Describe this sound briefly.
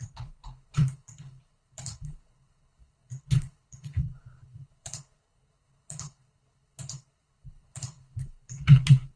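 Computer keyboard keystrokes and mouse clicks, irregular and scattered, with short pauses between bursts. A few taps are louder than the rest.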